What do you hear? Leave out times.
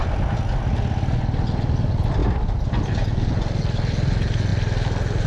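Wind rushing over an action camera's microphone on a mountain bike being ridden along a road.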